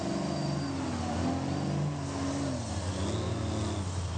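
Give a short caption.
Big engines of lifted mega trucks on tractor tyres revving up and down hard as they churn through mud. The sound changes abruptly a few times, moving from one truck to the next.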